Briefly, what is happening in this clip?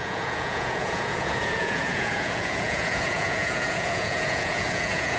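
Amtrak Acela Express electric trainset approaching out of a tunnel and running past at speed.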